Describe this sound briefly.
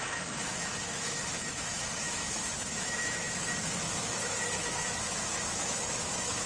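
Heavy rain falling steadily.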